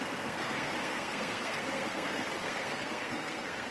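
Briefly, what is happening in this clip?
Steady rushing of a stream.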